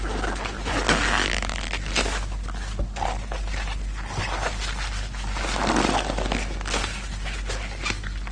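Wet sponges squeezed and kneaded by rubber-gloved hands in a tub of soapy lather: continuous squelching and crackling of foam, swelling about half a second in and again around five and a half seconds in as the sponge is pressed.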